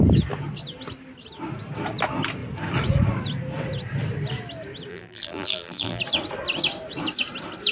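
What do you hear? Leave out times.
Newly hatched chicks peeping.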